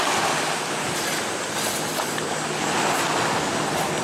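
Wind buffeting the microphone over water lapping at the boat, a steady rushing noise, with a sharp click about two seconds in.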